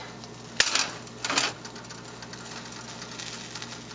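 Cookware being handled: a sharp clack about a second in, then two short scraping rustles. After that comes a quieter stretch over a steady low hum, with no sizzling.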